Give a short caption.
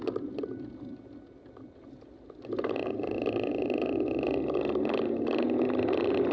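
Car driving noise heard inside the cabin through a dashboard camera: engine and road noise.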